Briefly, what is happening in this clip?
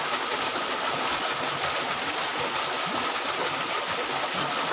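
Steady rushing of water flowing along a concrete irrigation canal, with a faint steady high tone underneath.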